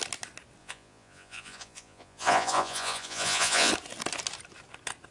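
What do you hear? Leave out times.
Plastic wrapping crinkling and tearing in on-and-off bursts as a plastic toy capsule is opened and its plastic-bagged contents handled.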